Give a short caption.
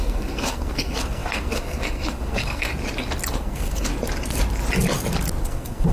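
Close-miked chewing with many fine wet clicks.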